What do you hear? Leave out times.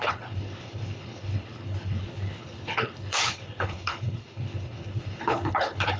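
Thin clear plastic food tray crackling and clicking as it is handled and shaken, in three clusters of clicks.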